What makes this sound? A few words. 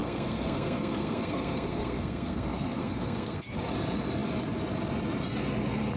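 workshop noise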